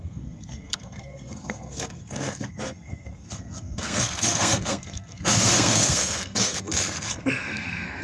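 Handling noise at a fish ice box holding fish and ice: scattered clicks and scrapes, then a loud rustle of its plastic sheet cover a little over five seconds in.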